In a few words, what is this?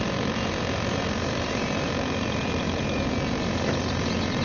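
RC plane motor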